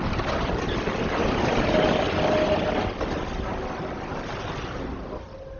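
Overturned SUV sliding along the road on its roof: a dense grinding scrape of metal on asphalt with a few short squeals. It dies away about five seconds in as the vehicle comes to rest.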